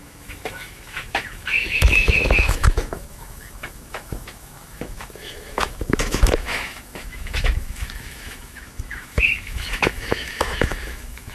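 Knocks, bumps and rustling from a handheld camera being carried and moved about, loudest twice in short busy stretches. A few short high chirps in quick series sound in the background, near the start, about two-thirds in and near the end.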